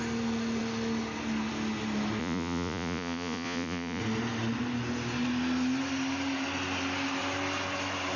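Super stock diesel four-wheel-drive Ram pickup running at full throttle while pulling the sled, with a high turbocharger whistle climbing steadily in pitch over the first six seconds and the engine note edging up near the end.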